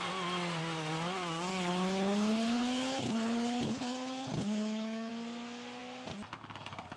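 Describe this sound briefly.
Rally cars passing one after another on a tarmac stage, their engines revving hard, the pitch climbing and dropping at each gear change, with sudden breaks between passes. The cars include a Škoda Fabia and a Mitsubishi Lancer Evolution.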